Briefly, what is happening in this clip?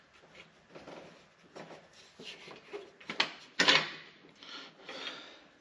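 Ratchet wrench clicking and metal tools scraping and clinking as the bolts of a Caterpillar 3406B's aftercooler/intake housing are run in and tightened. The sounds come in irregular short spells.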